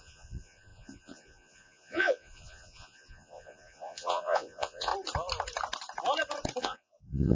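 Men's voices shouting during group drill: one loud call about two seconds in, then many voices calling out together from about halfway, cut off suddenly near the end.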